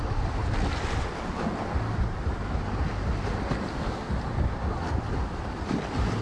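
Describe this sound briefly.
Small sea waves breaking and washing up onto the shore and against a concrete sea wall, swelling now and then as a wave comes in. Wind rumbles heavily on the microphone throughout.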